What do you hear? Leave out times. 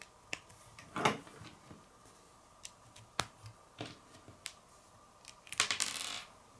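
Plastic K'nex rods and connectors clicking as they are handled and snapped together: scattered sharp clicks.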